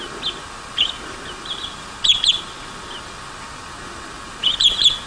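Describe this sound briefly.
Short, high bird chirps, scattered and irregular.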